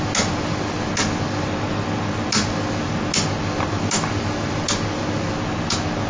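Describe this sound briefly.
Rotary time-base switch on an oscilloscope being turned step by step.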